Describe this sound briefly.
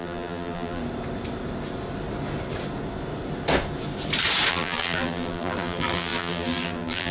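Art supplies being handled at a table: a spiral sketchbook's pages rustling and objects rummaged in a supply box, with scattered knocks and clatters over a faint steady hum.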